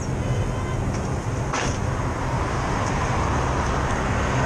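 Steady low hum of an idling vehicle engine, with one sharp click a little under two seconds in.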